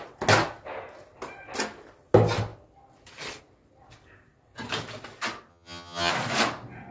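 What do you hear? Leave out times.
Steel trowel scraping and spreading C2 cement tile adhesive: repeated scraping strokes of varying length as mortar is combed onto a brick wall and spread over the back of a ceramic tile.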